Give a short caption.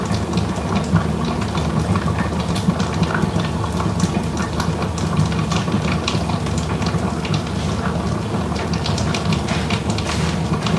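Covered pot of curry chicken sauce simmering to reduce: faint, irregular small ticks and pops of bubbling under a glass lid, over a low steady hum.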